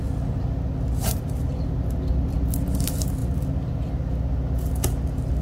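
Clear plastic sealing tape being peeled off a glass aftershave bottle's cap: faint rustling with a few sharp crackles as the strip comes away.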